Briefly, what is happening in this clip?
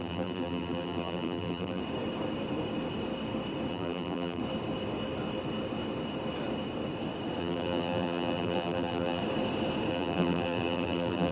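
Two English Electric Class 20 diesel locomotives working in tandem, hauling a train, heard from a carriage window. Their engines drone with a steady high whistle over the running noise.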